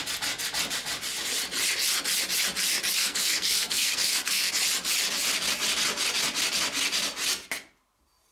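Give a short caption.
Abrasive sanding on the steel blade of a cleaver, heard as bursts of rapid rubbing strokes.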